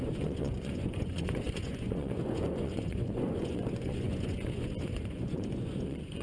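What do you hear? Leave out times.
Downhill mountain bike descending a dirt trail at speed: heavy wind rumble on the camera microphone over tyre noise on dirt, with occasional sharp knocks from the bike over bumps.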